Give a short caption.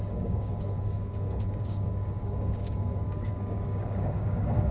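Cabin noise inside a moving Renfe passenger train: a steady low rumble and hum. Faint ticks run throughout.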